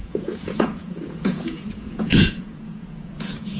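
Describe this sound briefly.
Handling sounds of a cord being tied into a clove hitch on a carabiner.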